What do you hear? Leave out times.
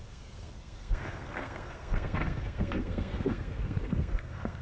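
Horses galloping, a dense rapid drumming of hoofbeats mixed with crashing brush, over an old optical soundtrack's hiss.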